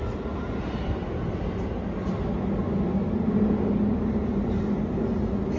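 Loud, steady rumble of a London Underground train running through the station tunnels, with a low drone that swells around the middle.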